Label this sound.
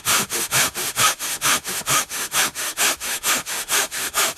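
hand saw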